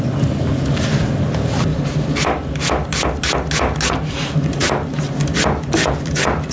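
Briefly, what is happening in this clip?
Chef's knife slicing onions on a plastic cutting board.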